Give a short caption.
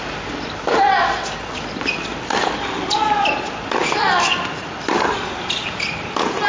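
Tennis rally.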